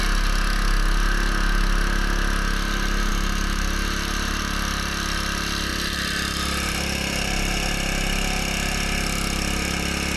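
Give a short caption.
Small single-cylinder Briggs & Stratton lawn-mower-type engine running steadily, driving the homemade kayak along with water spraying and splashing around the hull.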